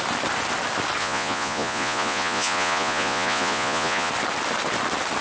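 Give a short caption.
Heavy rain drumming steadily on the tent, with a few sharp clicks scattered through it.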